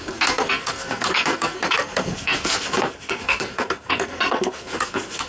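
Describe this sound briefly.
Hand carving tools chopping into a wooden block.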